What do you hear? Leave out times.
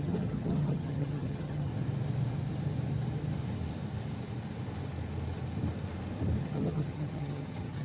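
Steady rain on a car's roof and windscreen, heard from inside the cabin.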